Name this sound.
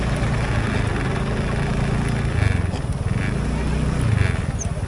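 motorcycle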